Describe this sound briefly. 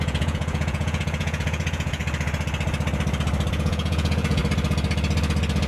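Engine of a bangka outrigger boat running steadily, with an even, unbroken drone.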